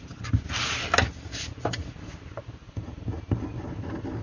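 A paper card rustles as it is picked up and set down about half a second in. Then a fountain pen nib, dipped only in water, scratches in short faint strokes across the card as its feel is tested before inking.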